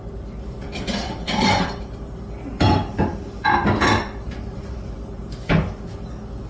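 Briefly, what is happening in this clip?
Scattered kitchen clatter as pasta is plated: knocks and clinks of dishes and utensils against the counter and a pot.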